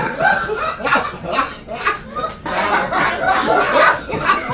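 Audience laughing at a punchline: a crowd of chuckles and higher-pitched laughs overlapping throughout.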